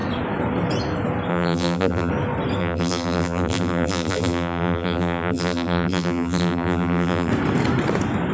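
Steady outdoor background noise with three short sharp clicks, about two, four and eight seconds in.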